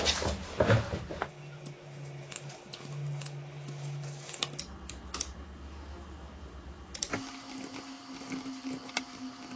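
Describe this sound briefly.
Scattered clicks and taps of a computer keyboard and mouse over a faint room hum.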